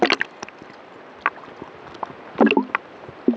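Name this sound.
waves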